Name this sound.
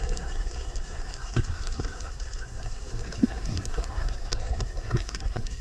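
water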